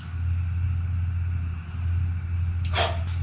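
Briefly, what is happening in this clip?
Sharp metallic clinks and taps of tools, bolts and metal engine parts as the cylinder head of a Suzuki SV650 V-twin engine is unbolted and lifted off.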